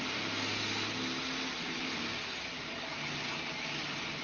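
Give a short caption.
Handheld electric drill boring through the truck's steel frame in two long runs.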